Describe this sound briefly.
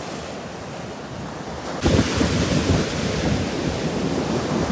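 Ocean surf breaking on a beach, with wind on the microphone.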